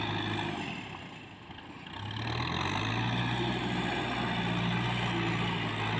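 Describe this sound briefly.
Kubota tractor's diesel engine working under load as it pushes a front blade of mud through a flooded rice paddy.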